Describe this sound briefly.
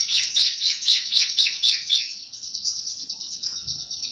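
Bar-winged prinia (ciblek) singing.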